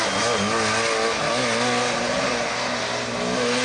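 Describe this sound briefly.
Trabant P60 rally car's two-stroke twin-cylinder engine revving hard along the stage. Its pitch climbs through each gear and falls back at every shift.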